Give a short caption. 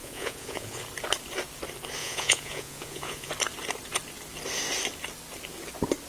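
A person chewing and biting a syrup-dipped, pancake-wrapped sausage on a stick, with many irregular wet mouth clicks.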